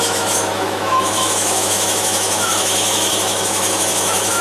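Hand-sanding a carved willow spoon with 600-grit Abranet mesh abrasive: a soft, even rubbing in repeated strokes, the last smoothing pass before oiling.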